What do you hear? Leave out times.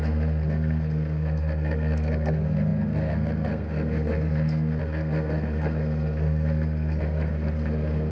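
Salt Dogg SHPE2000 V-box salt spreader working from the back of a slowly moving truck: a steady low mechanical drone from the truck and the spreader running together.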